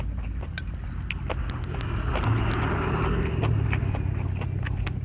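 A road vehicle going past, its engine and tyre noise swelling to a peak about two and a half to three and a half seconds in and then fading, over a steady low hum. Crisp clicks of someone chewing crunchy food run through it.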